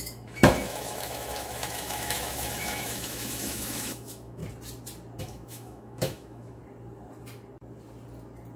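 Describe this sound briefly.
Kitchen knife and dishes clinking at a stainless-steel sink while fruit is peeled and cut.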